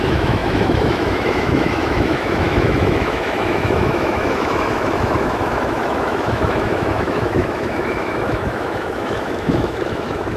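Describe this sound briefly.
Wind rushing and buffeting on the microphone of a moving bicycle, mixed with tyre noise on asphalt, steady throughout.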